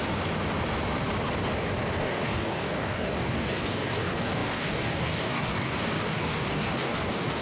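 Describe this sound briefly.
Norfolk Southern freight train's cars rolling steadily past, steel wheels clattering over the rail joints in a loud, continuous run of clickety-clack.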